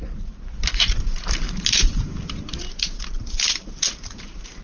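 Dry twigs and brush rustling and crackling as they are handled and snapped. A run of short sharp crackles, the loudest about two seconds in and two more close together near four seconds.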